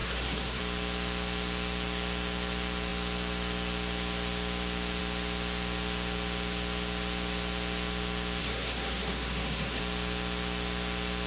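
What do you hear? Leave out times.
A steady electrical hum with many stacked tones under a constant hiss, unchanging throughout: mains hum and noise on the sound system's feed.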